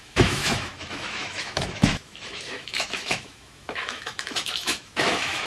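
Flat-pack IKEA chest of drawers being unpacked: cardboard and packaging rustling and scraping as the parts are handled, with two loud knocks, about half a second and two seconds in, as pieces are set down.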